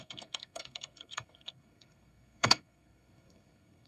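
Typing on a computer keyboard: a quick run of key clicks for about a second and a half, then one louder click about two and a half seconds in.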